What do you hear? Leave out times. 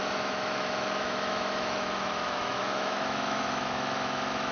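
Freshly rebuilt 1969 Porsche 911T air-cooled flat-six starting for the first time and running, with its cooling fan whirring.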